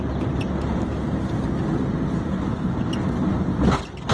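Car engine and road noise heard from inside the cabin while driving, a steady low rumble. About three and a half seconds in, two brief louder sounds half a second apart, after which the rumble eases off slightly.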